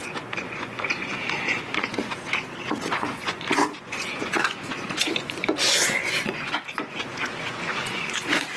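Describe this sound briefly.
Close-miked chewing: wet smacking and clicking mouth sounds of a man eating with his mouth full.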